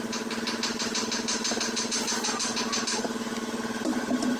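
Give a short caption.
An engine idling steadily at an unchanging pitch.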